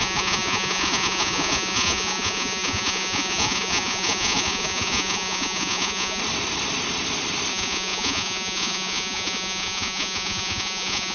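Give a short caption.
Loud, steady din of heavy machinery.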